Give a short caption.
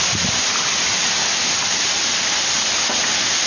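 Steady rushing hiss of a high-pressure water jet gushing from a burst underground water main that has torn up the asphalt, with its spray falling back like a heavy downpour.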